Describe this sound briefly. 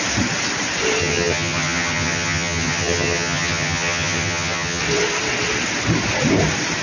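Steady rain falling in a thunderstorm.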